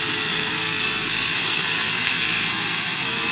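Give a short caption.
New Holland (Fiat) 640 tractor's diesel engine running steadily while pulling a laser land-levelling blade.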